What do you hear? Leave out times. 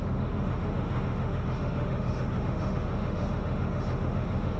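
Narrowboat's engine running steadily at an even pitch and level.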